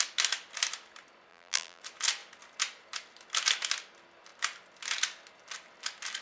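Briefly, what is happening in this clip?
Cyclone Boys 3x3 speedcube being turned by hand in a speedsolve.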